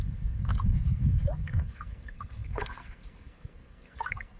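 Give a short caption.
Shallow stream water sloshing and dripping as a hand scoop net is worked through it, with scattered small splashes and drips.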